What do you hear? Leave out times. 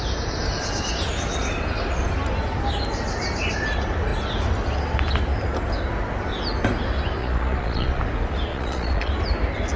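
Outdoor ambience.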